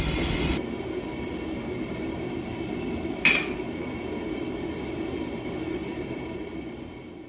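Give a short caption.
Homemade gas forge's burner running loud and steady, flames roaring from the forge mouth while a blade heats for hardening.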